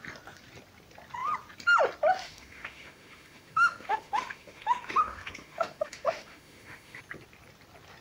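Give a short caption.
Four-week-old Alaskan malamute puppies eating soft food: a busy run of wet lapping and smacking clicks.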